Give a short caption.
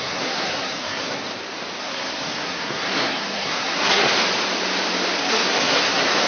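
Rough, churning water and boat wakes rushing, with the steady hum of outboard motors running underneath. A few sharp knocks stand out.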